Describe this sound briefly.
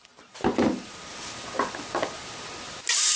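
Cordless drill with a 1/8-inch bit boring into a golf ball, run in separate bursts with a steady whine.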